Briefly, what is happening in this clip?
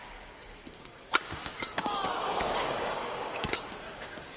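Badminton play.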